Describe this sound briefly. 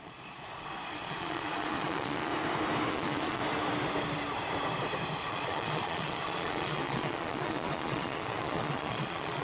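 JR 185 series electric train passing close by.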